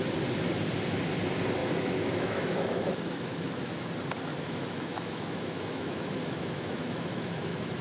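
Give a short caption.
Touchless automatic car wash jets spraying water and foam onto a car, heard from inside the cabin: a steady rushing hiss with a low machine hum.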